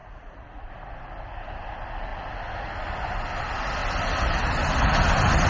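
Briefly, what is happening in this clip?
Double-deck passenger train approaching and passing close by.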